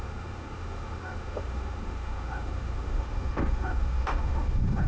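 Geese honking now and then, short single honks about a second apart, over a steady low rumble. Two sharp knocks come about three and a half and four seconds in, and the sound grows louder near the end.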